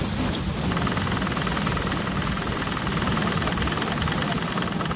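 Insects chirping: a fast pulsing trill and a constant high-pitched hiss. The trill pauses and starts again about a second in.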